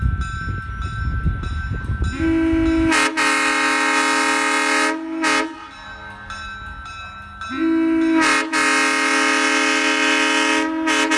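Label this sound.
train horn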